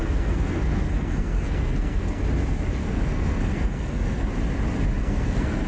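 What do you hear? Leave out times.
Tata Vista heard from inside the cabin at highway speed during a speed test: a steady low rumble of engine, tyres and wind, with the swapped engine pulling easily, no fault heard.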